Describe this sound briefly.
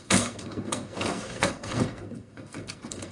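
A plastic strap and its fastening being handled and done up: a string of irregular sharp clicks and rattles.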